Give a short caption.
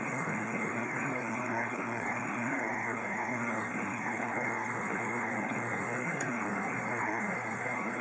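Cabin noise inside a Boeing 777-300 taxiing on low engine thrust: a steady rush of jet engine and airflow noise with a faint steady high whine, not changing in loudness.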